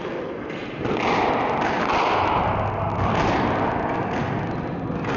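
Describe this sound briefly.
Squash ball being struck by a racket and hitting the court walls.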